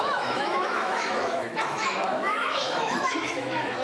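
A crowd of young children's voices shouting and chattering at once, many high-pitched voices overlapping.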